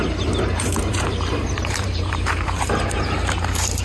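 A dog on a leash moving over loose gravel and stones: scattered clicks and scuffs of stones underfoot, over a steady low hum.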